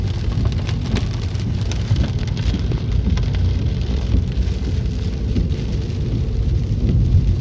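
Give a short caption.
Raindrops hitting a car's windshield and body, heard from inside the cabin as a steady patter of small ticks, over the constant low rumble of the car driving on a wet road.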